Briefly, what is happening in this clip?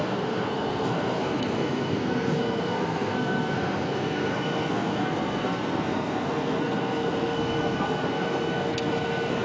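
Steady cabin drone of a Boeing 737's jet engines and rushing airflow during the descent to landing, heard from a seat over the wing, with a few steady whining tones from the engines.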